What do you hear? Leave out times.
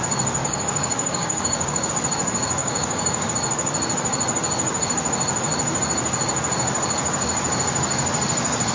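Insects chirping steadily.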